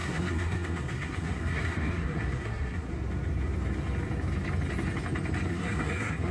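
Engine and tyre noise of a moving bus, heard from inside the cabin: a steady low drone with road hiss from the wet road.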